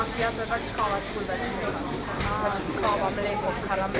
Altstadt, Munich 德國 - Inside the coffee shop
Inside the coffee shop, Starbucks